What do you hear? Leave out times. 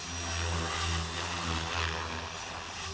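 Blade Fusion 360 electric RC helicopter in flight: steady rotor buzz with a high electric-motor whine over it, its level swelling and dipping as it flies about.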